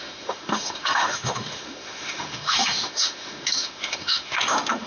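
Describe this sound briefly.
Newborn calf suckling at its mother's teat: faint, irregular sucking and smacking sounds.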